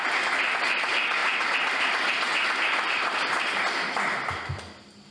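A small audience applauding, dying away about four and a half seconds in.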